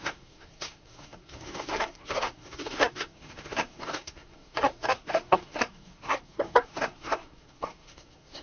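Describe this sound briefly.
Kitchen knife slicing raw meat on a wooden cutting board.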